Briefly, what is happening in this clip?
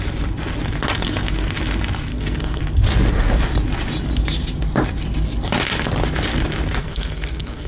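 Dyed gym chalk pieces and reformed chalk blocks being crushed by hand, with irregular crunches, sharp cracks and crumbling between the fingers.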